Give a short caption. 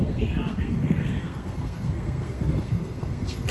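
Voices of people talking in the background over a steady rumble of wind on the microphone.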